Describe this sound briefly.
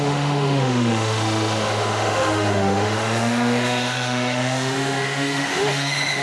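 Holden VN Commodore doing a burnout.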